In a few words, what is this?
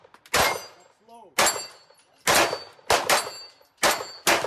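pistol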